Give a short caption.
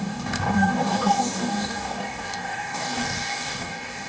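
Scuba diver breathing underwater through a regulator.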